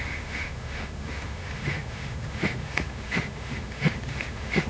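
A pair of rattan sticks swung in alternating strikes, giving faint, irregular swishes and light clicks over a low steady background hum.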